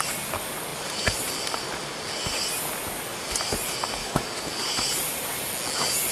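Footsteps on forest-floor leaf litter and the rustle of leaves and clothing pushing through dense undergrowth, over a steady high hiss, with a few sharper snaps of steps or twigs.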